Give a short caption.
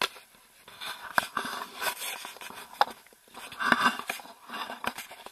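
Irregular rustling and scraping with several sharp knocks: handling noise as a person moves about in a small boat and leans over its side.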